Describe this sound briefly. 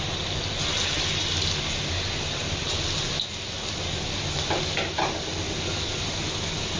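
Small piyaji (lentil-and-onion fritters) deep-frying in a pan of hot oil.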